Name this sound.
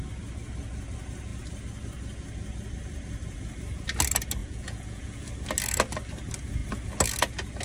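ratchet wrench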